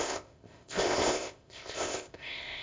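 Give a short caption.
Close-miked eating and dish-handling sounds.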